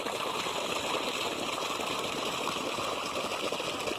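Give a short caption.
Irrigation water gushing steadily from a pipe outlet into a muddy field channel, a continuous even rush.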